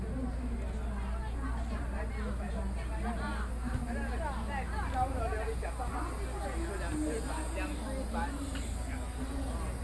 Sanmin Senior High School, District, New Taipei City - Regional carnival
Fair, Selling a variety of food and games area, Binaural recordings, Sony PCM D50 + Soundman OKM II